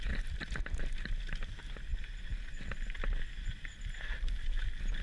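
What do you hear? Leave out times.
Mountain bike tyres crunching and skidding over loose slate scree on a steep descent, with frequent sharp clicks and knocks from stones and the rattling bike, over a steady low rumble of wind on the microphone.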